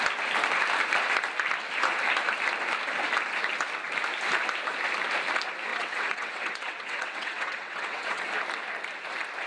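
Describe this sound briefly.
Large audience applauding.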